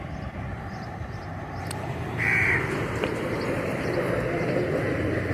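A crow gives one short, harsh caw about two seconds in, over a low rumble that slowly grows louder.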